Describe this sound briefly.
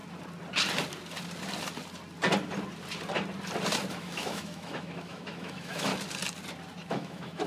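John Deere excavator engine running steadily while its bucket tears into a wooden building, with repeated sharp cracks and crashes of splintering timber and falling debris.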